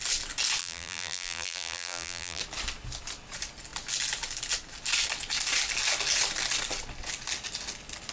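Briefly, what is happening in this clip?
Foil wrappers of Panini basketball card packs crinkling and crackling in repeated bursts as packs are torn open and the cards inside handled.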